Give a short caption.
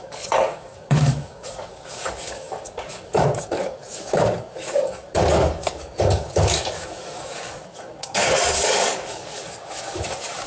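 Sporadic knocks, taps and clatter of kitchen counter work as fish fillets are handled and set on a scale for weighing.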